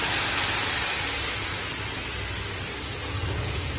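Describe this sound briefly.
Boiled peas and potatoes with their cooking water poured from a pressure cooker into hot oil in a kadai, sizzling with a loud, even hiss that slowly dies down.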